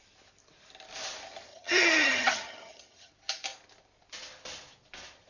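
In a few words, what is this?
wall chaser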